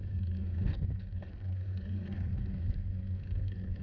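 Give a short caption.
TerraTrike recumbent trike rolling along pavement, with wind rumble on the low-mounted microphone and tyre noise from the road surface.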